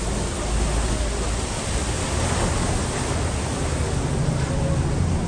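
Amphibious bus driving up out of the lake onto a concrete slipway: a steady rush of water splashing off the hull and wheels over the low hum of its engine.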